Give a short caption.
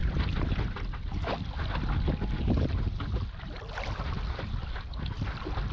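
Water splashing and washing in the wake behind a moving stand-up paddleboard, in short irregular splashes, with wind rumbling on the microphone.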